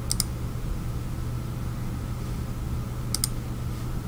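Computer mouse clicking three times, each click a quick press-and-release pair, faint against a low steady hum.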